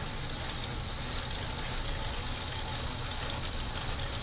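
Road bike's rear tyre spinning on an indoor trainer's roller as the rider pedals: a steady whir with a low hum.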